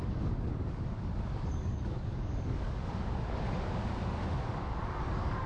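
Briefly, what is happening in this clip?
Steady street ambience with a constant low rumble of traffic noise and no distinct single event.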